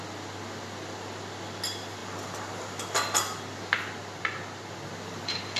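Glass bowls and a spoon clinking and knocking several times as bhel puri is spooned from a large glass bowl into a small one, over a steady low hum.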